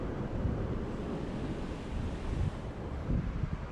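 Wind rumbling in gusts on the microphone over a steady rush of air and sea, on the open deck of a cruise ship under way.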